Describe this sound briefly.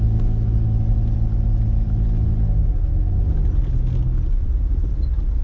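Mitsubishi Pajero's 3-litre petrol V6 heard from inside the cabin, a steady, loud low drone as the 4x4 drives along a rough lane.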